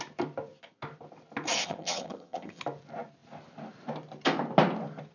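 Motorcycle lift being raised, a run of ratchet-like clicks and metallic clanks at uneven spacing.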